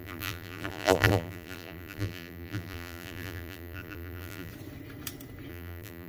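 Plastic clicking and creaking as the ear-cup housing of JBL E65BTNC wireless headphones is prised apart by hand, with a louder burst of cracking about a second in and scattered lighter clicks after it.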